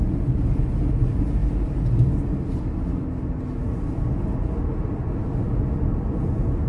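Steady low rumble of road and tyre noise heard inside a moving car's cabin while cruising.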